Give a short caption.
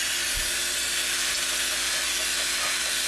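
Surface grinder running: the motor and spinning grinding wheel give a steady hiss over a low hum as the wheel takes a light pass across a steel plate, looking for high spots.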